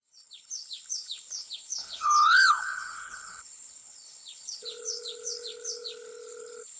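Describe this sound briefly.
Birds chirping in quick repeated calls.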